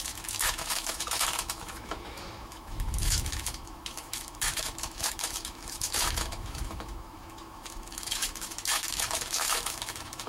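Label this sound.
foil wrapper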